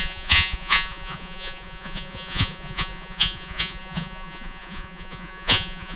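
Hand hoe striking stony soil: about eight sharp knocks of the blade into the ground, coming in quick runs about a third of a second apart. The loudest are about half a second in, and there is one more near the end.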